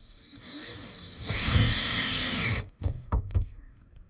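DeWalt cordless drill/driver driving a screw to fasten the seat base down. It runs with a steady whine for over a second, winds down in pitch as it stops, and is followed by a few sharp clicks.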